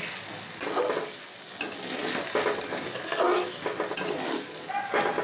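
A spatula stirring and scraping through pointed gourds and a thick cashew-and-milk paste in a pan, in irregular strokes over a steady sizzle of the cooking masala.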